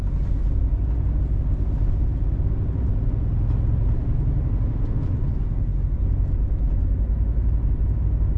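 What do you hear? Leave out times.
Steady low rumble of a Scania truck's engine and tyres while cruising on the highway, heard inside the cab.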